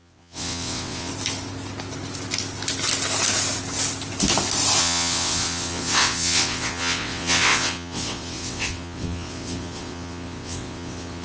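Paper backing being peeled off a self-adhesive vinyl repair patch: crackly rustling and tearing as the adhesive lets go, starting about half a second in. It is loudest in a long steady peel around the middle, with light taps and crinkles as the sheet is handled.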